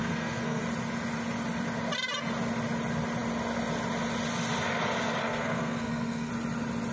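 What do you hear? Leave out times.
JCB backhoe loaders' diesel engines running steadily with a constant hum, with a couple of short knocks along the way.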